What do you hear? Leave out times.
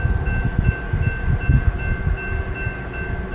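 Railroad crossing bell ringing steadily as the crossing gates come down.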